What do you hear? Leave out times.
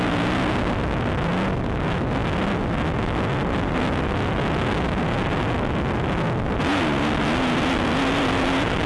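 Kawasaki KX250F four-stroke single-cylinder motocross engine, heard up close from an on-bike camera, revving up and down again and again as the bike is ridden hard around a dirt track. Loud throughout.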